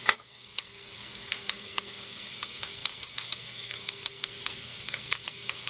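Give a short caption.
Diced onion, mushroom and zucchini sizzling as they fry in a stainless steel pot, stirred with a wooden spoon.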